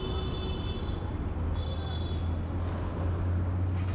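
Busy road traffic: a steady low engine drone from passing heavy vehicles that grows stronger partway through, with a high, steady squeal in the first second and again about two seconds in.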